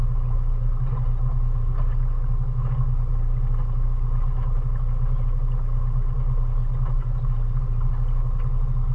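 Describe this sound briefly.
A 20 hp Mariner outboard motor running steadily under way, a constant low drone that stays at the same pitch and level throughout.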